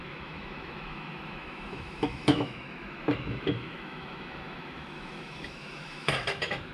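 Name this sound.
gas torch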